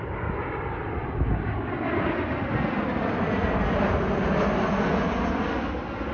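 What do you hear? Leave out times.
Airbus A319-111 jetliner's two CFM56 turbofan engines on landing approach, passing low overhead with gear down.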